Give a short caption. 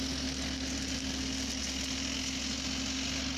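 Bomag BW 164 AD tandem roller's diesel engine running steadily as the roller works fresh asphalt.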